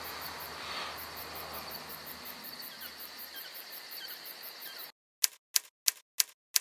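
Crickets chirping in a fast, even pulse over faint hiss, cutting off suddenly about four and a half seconds in; then six sharp typewriter key clicks, about three a second, as a title types on.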